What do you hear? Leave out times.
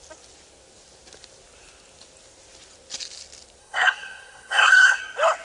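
Beagle harrier barking.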